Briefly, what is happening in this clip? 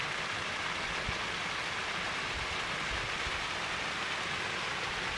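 Small waterfall with water spilling steadily over rocks in a continuous, even rush.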